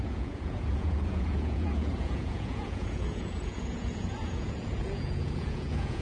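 City street traffic on rain-wet roads: a steady hiss of tyres on wet pavement over a low engine rumble that swells about half a second in.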